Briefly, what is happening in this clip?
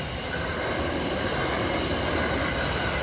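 Freight train of flat wagons loaded with steel coils rolling past close by.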